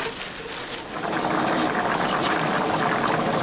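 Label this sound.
boiling pot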